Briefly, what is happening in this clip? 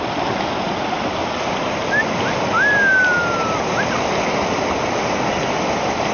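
Swollen snowmelt river in flood, fast-moving water giving a steady rush.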